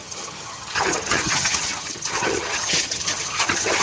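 Water from a garden hose splashing over a person's head and body and into a plastic tub of water. A soft spray hiss becomes louder, irregular splashing about a second in.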